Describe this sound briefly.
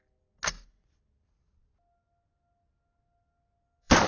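A couple of sharp mechanical clicks.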